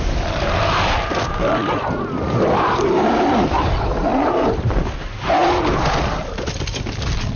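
Film sound of a winged fell beast roaring as it attacks, several long wavering roars over a rumbling low end, with the loudest burst about five seconds in.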